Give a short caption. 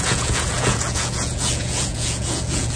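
Large diamond painting canvas rustling and rubbing as it is rolled up into a tube by hand, with a few soft brushing strokes.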